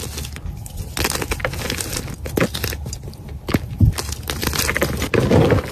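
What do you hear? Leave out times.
Soft mint-green and white gym chalk blocks crumbled and crushed by hand, an irregular run of crunches and crackles as the chunks break apart and are squeezed into powder.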